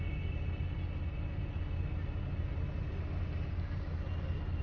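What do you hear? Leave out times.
Steady low rumble of a car's engine idling, heard from inside the stationary car.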